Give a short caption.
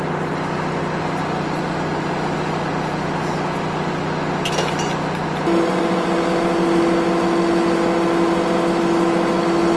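Steady hum of an idling engine or machinery.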